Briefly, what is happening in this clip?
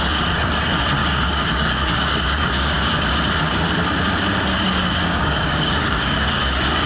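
Outlaw dirt kart engine at racing speed heard from on board, its pitch rising and falling as it is throttled on and off through the corners.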